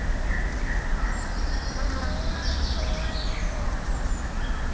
Soundscapes > Nature
Dendrophone is a site-specific sound installation by Peter Batchelor located in Alice Holt Forest, Surrey, UK, that transforms local environmental data into immersive sound textures. These recordings are made directly from the installation’s multichannel output and capture both its generative soundscape and the ambient natural environment. The sounds respond in real-time to three key ecological variables: • Humidity – represented sonically by dry, crackling textures or damp, flowing ones depending on forest moisture levels. • Sunlight energy – conveyed through shifting hissing sounds, juddery when photosynthetic activity is high, smoother when it's low. • Carbon dioxide levels – expressed through breathing-like sounds: long and steady when uptake is high, shorter and erratic when it's reduced. The installation runs on a DIY multichannel system based on Raspberry Pi Zero microcomputers and low-energy amplifiers.